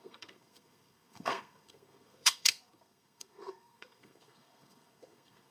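Handling noise from hands working with paper tape and small craft objects: a short rustle, then two sharp clicks close together, the loudest sounds, and a few faint taps.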